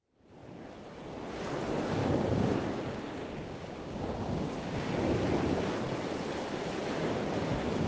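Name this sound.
ocean waves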